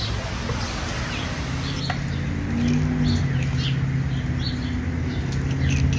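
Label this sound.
birds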